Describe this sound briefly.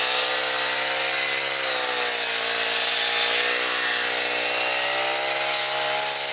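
Four-stroke GX50-clone engine on a multi-tool running near full throttle, driving a pole hedge trimmer head that chatters as it cuts through brambles.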